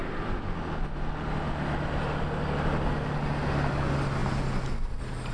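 Mercedes GLE 350d with its six-cylinder diesel, towing a twin-axle trailer, drives past close by: loud tyre and road noise over a steady low engine hum.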